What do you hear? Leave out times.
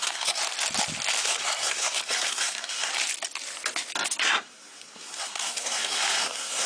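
Plastic bubble-mailer envelope crinkling and crackling as it is handled and cut open with scissors.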